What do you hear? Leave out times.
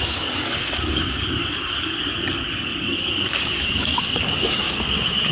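Steady insect chorus, one even high-pitched buzz, over low rustling with a few faint small clicks.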